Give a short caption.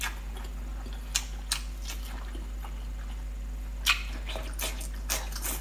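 Close-miked wet mouth sounds of biting and chewing a sea cucumber.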